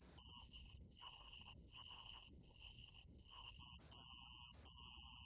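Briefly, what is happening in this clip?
A 모래방울벌레 cricket singing, recorded at 28 °C.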